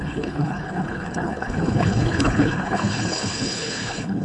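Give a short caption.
Scuba diver breathing through a regulator underwater: a hiss with each breath in and a gush of bubbling exhaust bubbles with each breath out, about three breaths in all.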